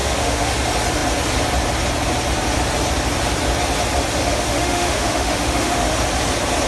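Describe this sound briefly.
New Idea 709 Uni-System power unit's engine running steadily under load, with its 868 forage chopper working through standing corn, heard from inside the cab as a continuous low drone.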